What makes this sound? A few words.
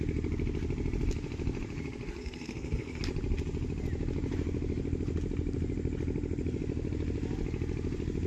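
engine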